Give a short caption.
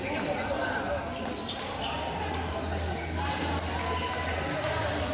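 Badminton rally echoing in a large indoor hall: repeated sharp racket strikes on the shuttlecock and players' footfalls on the court, over a steady murmur of background voices.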